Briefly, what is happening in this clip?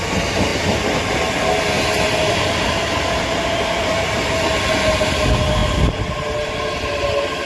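ScotRail Class 385 electric multiple unit running into the platform and braking to a stop: wheels rumbling on the rails.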